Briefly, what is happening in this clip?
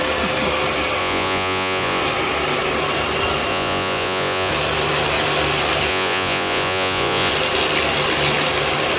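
Pressure washer running steadily, its pump motor humming under the hiss of the high-pressure jet blasting grime off patio paving slabs.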